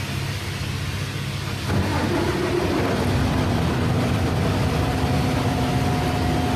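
Steady low machine hum. About two seconds in it steps up louder, adding a fan-like rush and a steady whine.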